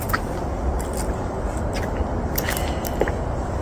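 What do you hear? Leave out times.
Footsteps on a wooden boardwalk: scattered light clicks and scuffs over a low steady rumble.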